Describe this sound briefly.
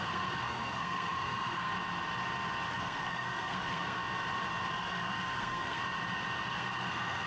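De Havilland Venom's de Havilland Ghost turbojet running steadily on a ground engine run: an even rush of jet noise with several high, steady whining tones over it.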